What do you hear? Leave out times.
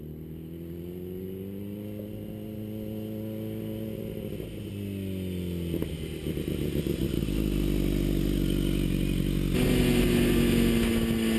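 2011 BMW S1000RR's inline-four running through a Brock's Performance titanium full exhaust. It grows louder and higher as the bike approaches.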